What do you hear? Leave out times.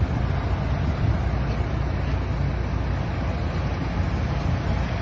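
Idling vehicle engines in stopped highway traffic.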